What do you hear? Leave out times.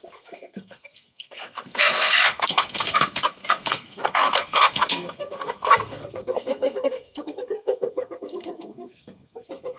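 Chickens clucking in short repeated calls.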